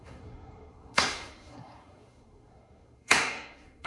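Two sharp slapping impacts about two seconds apart: strikes landing on a training partner's body, each dying away quickly.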